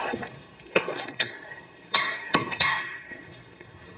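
A metal spatula knocking against a metal pot while stirring chicken pieces in a yogurt sauce being cooked down, about six ringing clinks in the first three seconds over a faint sizzle.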